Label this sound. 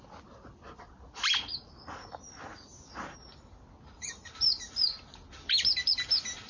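squeaky toy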